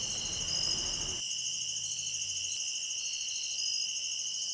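Chorus of crickets and other singing insects: steady high-pitched trills layered with short, repeated chirps.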